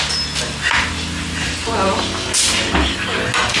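Cutlery and fingers clicking against metal plates and thali trays during a meal, a few sharp clinks about a second apart, over faint low voices.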